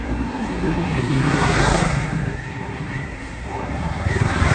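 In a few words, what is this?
motorbike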